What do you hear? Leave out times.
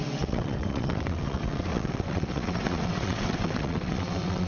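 Multirotor drone's electric motors and propellers whirring steadily, heard from the drone's own camera.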